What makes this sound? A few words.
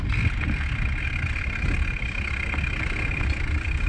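wind noise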